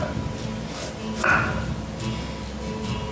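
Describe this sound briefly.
Chef's knife slicing lengthwise through a raw carrot and striking a wooden cutting board.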